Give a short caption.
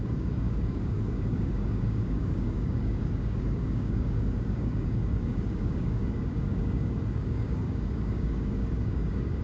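Steady cabin noise inside a Boeing 737-700 descending on approach: the low rumble of its CFM56 turbofan engines and rushing airflow, with a faint steady hum.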